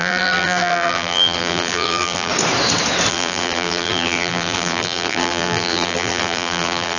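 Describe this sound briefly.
Kea calling.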